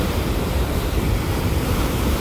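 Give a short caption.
Niagara River rapids rushing over the brink of Horseshoe Falls: a loud, steady rush of water, heaviest in the low end.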